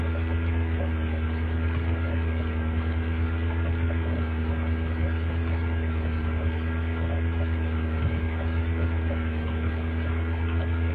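Steady electrical mains hum with a stack of even overtones, unchanging throughout.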